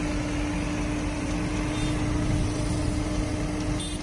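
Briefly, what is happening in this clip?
Diesel engine of a JCB JS215LC tracked excavator running steadily, a continuous heavy hum.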